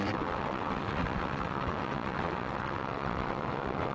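Steady road and wind noise of a car on the move, heard from inside the cabin.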